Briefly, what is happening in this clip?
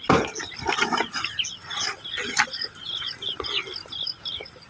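A hoe blade chopping into wet mud.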